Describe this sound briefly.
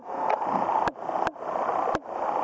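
Stream water rushing, heard from underwater: a steady, muffled rush broken by frequent sharp clicks.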